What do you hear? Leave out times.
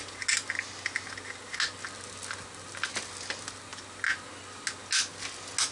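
Hard plastic pieces of a toy eyeball capsule clicking and tapping against each other as they are handled and pressed together: scattered sharp clicks at irregular intervals, some in quick pairs.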